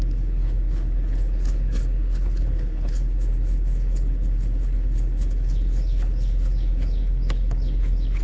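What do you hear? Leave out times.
A small brush scrubbing dirt from the plastic underside of a toy remote-control excavator, with scattered clicks and scrapes as the plastic parts are handled.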